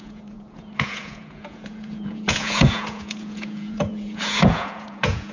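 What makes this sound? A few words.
axe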